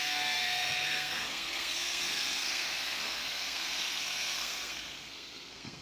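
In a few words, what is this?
electric sander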